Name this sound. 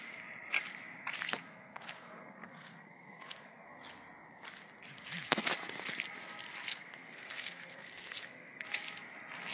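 footsteps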